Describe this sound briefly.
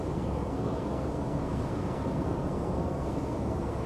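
Escalator running, heard from its moving steps: a steady, deep rumble of the drive and step chain with no change in pace.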